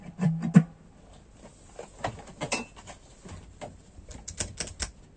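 Scattered clicks and knocks of an electric guitar being handled and settled into playing position, with a couple of short string notes about half a second in.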